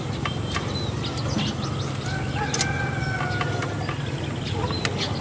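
A few sharp clicks of pliers working on electrical wire, with a faint, drawn-out rooster crow in the distance around the middle.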